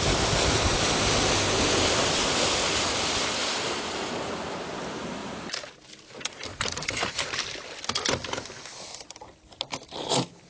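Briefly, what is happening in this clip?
A Ranger RT198P aluminum bass boat running across the river under outboard power, with wind and rushing water.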